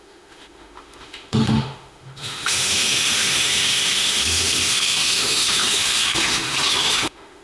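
Kitchen tap running hard into a stainless-steel bowl of boiled beef kikil in a steel sink, splashing as the pieces are rinsed by hand; the water stops abruptly near the end. A short clatter comes about one and a half seconds in, before the water starts.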